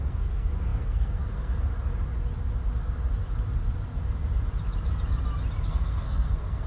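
Outdoor ambience with a dense, fluctuating low rumble throughout. A bird gives a short, rapid, high trill about four and a half seconds in.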